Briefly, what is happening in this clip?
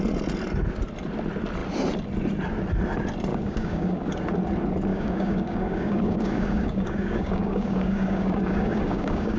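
A 2020 Specialized Fuse mountain bike with 27.5+ tyres rolling along a dirt trail.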